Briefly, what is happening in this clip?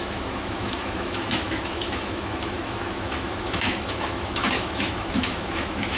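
Two dogs moving about a food bowl on a hard floor: scattered light clicks and taps.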